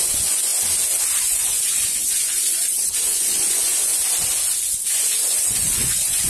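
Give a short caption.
A jet of water spraying and splashing onto a mud-caked rug, a steady hiss with heavier splashing shortly before it stops.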